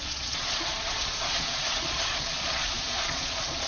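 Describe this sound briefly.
Cubes of pork sizzling as they fry in melted lard in a saucepan, stirred with a wooden spoon.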